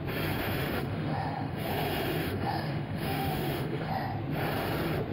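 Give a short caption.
A toddler blowing on a spoonful of hot, freshly cooked rice to cool it.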